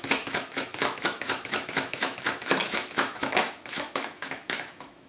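A tarot deck being shuffled by hand, the cards giving a fast run of crisp clicks, several a second, which thins out and stops about four and a half seconds in.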